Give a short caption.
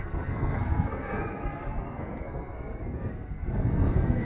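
Arrma Infraction RC car's electric motor and drivetrain whining at high speed, the pitch gliding up and down as the car is throttled.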